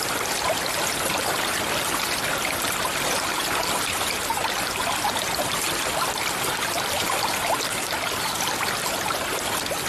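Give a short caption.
Stream water trickling and babbling steadily, a dense even rush without pauses.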